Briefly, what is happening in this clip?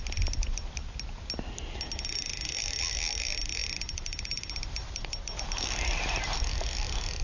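Spinning reel clicking rapidly while a big carp is played on light tackle, in two stretches.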